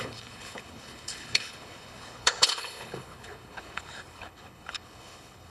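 Scattered metallic clicks and clinks of hand work at a manual gearbox, with a sharp clatter of metal about two and a half seconds in.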